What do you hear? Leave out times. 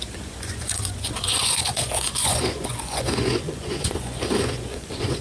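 Flaming Hot Monster Munch corn crisp crunched and chewed in the mouth.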